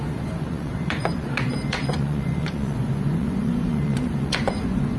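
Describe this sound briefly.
Fuji Xerox DocuCentre-V 2060 copier keypad being pressed: a handful of short sharp clicks in two quick runs, with a pause between, as a service-mode chain-link code is keyed in. A low steady hum from the copier runs underneath.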